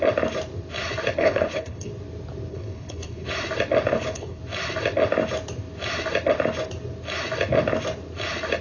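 Glossy magazine pages turned one after another, each turn a soft papery swish about a second apart, with a short pause about one and a half seconds in.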